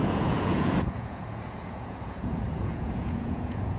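Outdoor street ambience: a steady rush of road traffic and wind noise that drops abruptly about a second in to a quieter low rumble.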